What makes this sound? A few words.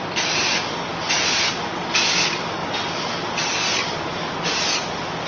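airbrush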